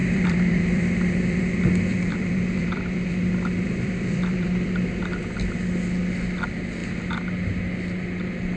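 Idling fire truck engine: a steady drone with a constant hum, slowly fading. A few faint clicks.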